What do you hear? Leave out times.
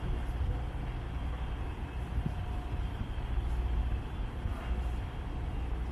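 Steady low rumble of outdoor city waterfront ambience, unsteady in level, with no distinct events.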